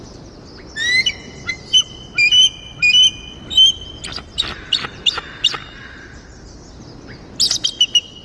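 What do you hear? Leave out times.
Northern flicker's long call.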